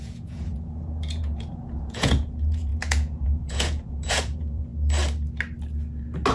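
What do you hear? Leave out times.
Cordless impact driver running in about six short bursts as it runs down the screws on a screw terminal block, with small clicks of handling between them.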